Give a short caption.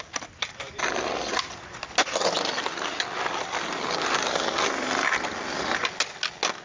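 Skateboard wheels rolling over concrete, with sharp clacks from the board several times.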